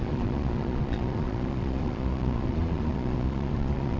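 Biosafety cabinet blower fan running: a steady hum with an even rushing hiss, and a faint click about a second in.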